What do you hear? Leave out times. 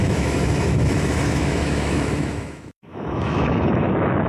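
Wind buffeting the microphone of a camera moving along the road, a steady rushing noise with a low rumble.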